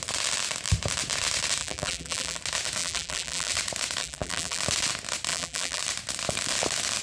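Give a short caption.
Ground fountain fireworks spraying sparks with a steady hiss.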